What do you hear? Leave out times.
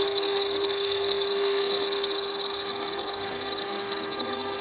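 CNC router spindle milling a stone slab with a small cutter: a steady high whine from the spindle over a grinding cut.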